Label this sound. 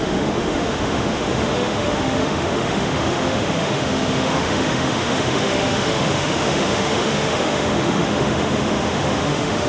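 waterfall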